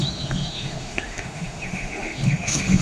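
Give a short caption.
Rustling and soft fluttering at a nest as a spotted dove feeds its downy squab. Rapid high ticking trills come in short runs throughout.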